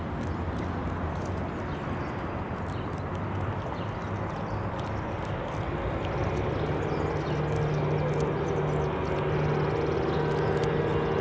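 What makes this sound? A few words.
vehicle engine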